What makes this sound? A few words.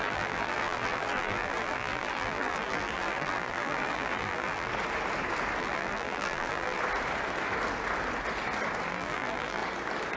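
audience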